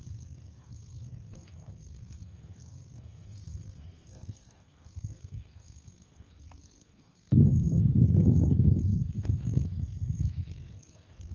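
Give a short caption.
High-pitched insect chorus, crickets or cicadas, trilling steadily with a pulsing beat. Low rumbles come and go beneath it.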